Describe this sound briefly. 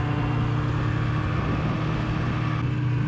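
Snowmobile engine running steadily at travelling speed.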